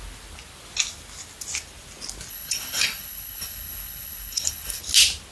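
Scissors snipping the tip off a filled plastic piping bag, amid the crinkle of the plastic as it is handled. A handful of short, crisp snips and rustles, the loudest about five seconds in.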